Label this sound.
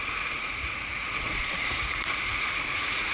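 rapids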